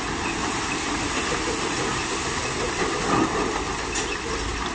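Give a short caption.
A bull-driven Persian wheel turning fast over a well: a steady hiss with the clatter of its gearing and a few sharp knocks.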